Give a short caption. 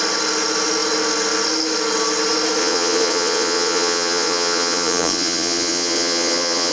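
Small metal lathe running with its chuck spinning a metal shaft while a turning tool cuts it: a steady motor whine over the hiss of the cut, the pitch shifting a few times.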